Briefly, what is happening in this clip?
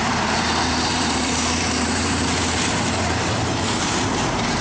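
Trucks and other road traffic passing on a busy highway, with diesel engines running.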